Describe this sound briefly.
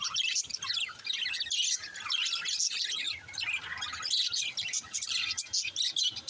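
A flock of budgerigars chattering and chirping all at once: a dense, high-pitched, unbroken warble with no pauses.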